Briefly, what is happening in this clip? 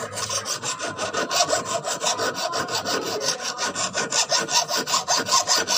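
Hand file rasping back and forth across the edge of an old, rusty steel knife blade, in rapid, even strokes with a few brief pauses.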